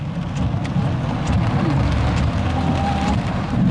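Heavy rain falling on a car's roof and windshield, heard from inside the cabin, with separate drops ticking on the glass over a steady low rumble.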